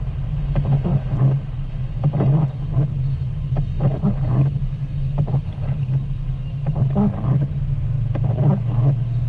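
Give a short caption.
Car driving on a wet road, heard inside the cabin: a steady low engine and tyre drone with frequent irregular taps and knocks over it.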